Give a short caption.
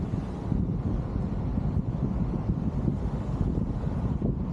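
Wind buffeting the microphone of a camera held outside a slowly moving car, a steady low rumble with the car's running and tyre noise underneath.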